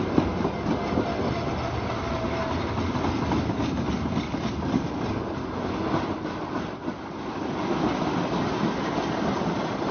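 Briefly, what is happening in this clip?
Freight wagons of a mixed train (gondolas, tank cars, hopper cars) rolling past: a steady, loud rumble of steel wheels on rail with clickety-clack over the rail joints.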